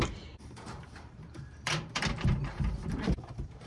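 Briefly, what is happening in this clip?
Wooden chicken-coop door panel and its latch being handled: a series of sharp knocks and clacks, eight or so spread unevenly.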